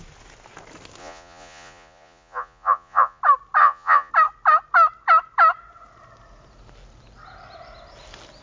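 Turkey yelping: a series of about eleven loud, evenly spaced yelps, roughly three a second, each note dropping in pitch, building in loudness over the first few and then holding steady.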